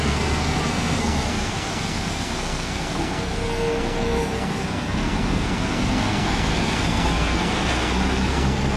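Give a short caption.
Mack MR front-loader garbage truck diesel engines running and revving as the trucks maneuver.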